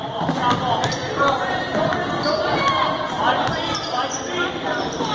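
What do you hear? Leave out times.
Indoor basketball game in a gym: spectators and players calling out over a basketball bouncing on the hardwood court.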